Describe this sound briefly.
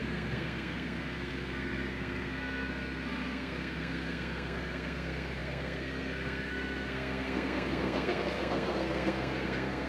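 RK 55 compact diesel tractor running steadily while dragging a land plane through a gravel driveway, the gravel crunching and grinding under the blades.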